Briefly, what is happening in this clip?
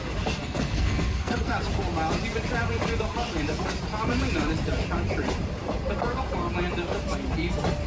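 Railroad passenger coach rolling along behind steam engine 89: a steady rumble of wheels on the rails with scattered clicks from the rail joints.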